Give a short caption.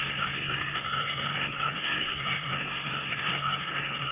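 Dense night chorus of small frogs and crickets calling together, a steady unbroken mass of trills and chirps.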